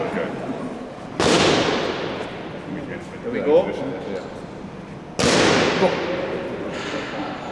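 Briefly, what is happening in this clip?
Three loud, sharp thuds.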